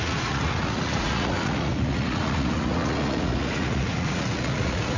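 Jet engines of a Boeing 737 airliner touching down and rolling out on the runway: a loud, steady roar with a deep rumble underneath.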